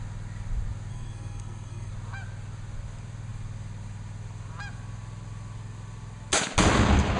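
A rifle shot cracks, and a quarter second later a tannerite charge packed into a beaver lodge goes off in a louder blast, followed by a long rumble that is still going at the end. Before it, three faint bird calls sound a couple of seconds apart.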